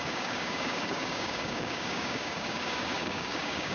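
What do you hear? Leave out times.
AH-64 Apache attack helicopter's engines and rotor running steadily, a constant noise with a thin, steady high whine over it.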